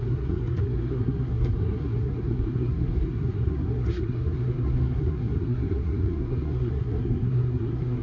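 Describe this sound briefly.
Steady low rumble of flight-deck noise in a Boeing 747-400 on approach.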